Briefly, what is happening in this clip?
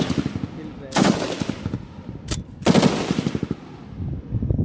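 Belt-fed light machine guns firing fully automatic.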